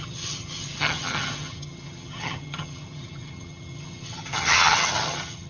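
A person breathing audibly close to the microphone: a few soft breaths, the longest and loudest about five seconds in, over a steady low hum.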